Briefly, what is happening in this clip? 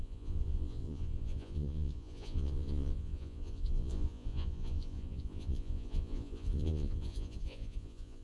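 Wind rumbling on the action camera's microphone as a mountain bike rolls fast down a dirt forest trail, with tyre noise and frequent sharp clicks and rattles from the bike over bumps.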